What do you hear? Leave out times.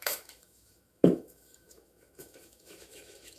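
A pump spray bottle gives two last quick spritzes.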